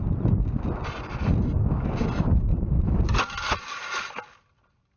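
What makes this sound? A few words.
rocket landing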